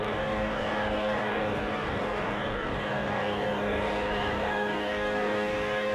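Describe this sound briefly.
A vehicle engine running under way, loud throughout.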